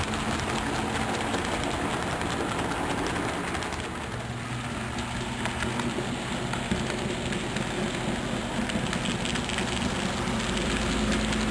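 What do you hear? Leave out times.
HO scale model passenger train running on its track: a steady hum with the rolling rumble and clatter of the cars' wheels.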